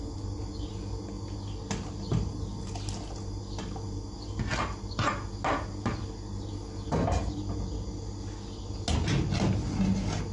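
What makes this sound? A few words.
dishes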